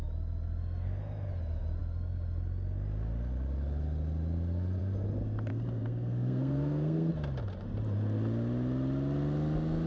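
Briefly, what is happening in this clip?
Honda Gold Wing motorcycle engine pulling away and accelerating, its pitch climbing in three runs with a sharp drop at each upshift.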